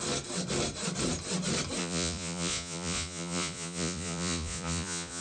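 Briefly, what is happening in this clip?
Hand pruning saw cutting through a block of semi-dry apple wood in quick, even back-and-forth strokes.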